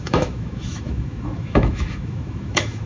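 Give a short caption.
Kitchen knife peeling and slicing a firm, not very ripe mango on a plastic cutting board: irregular sharp knocks of the blade meeting the board, about fifteen of them.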